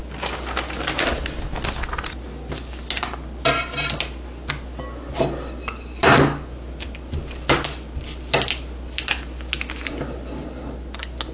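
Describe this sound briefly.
Plastic wrap rustling and crinkling as cookie dough is rolled out thin under it.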